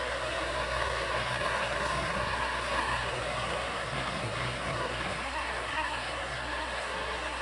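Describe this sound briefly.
MS65 cab tractor's engine running steadily as it pulls a rotary tiller through the soil.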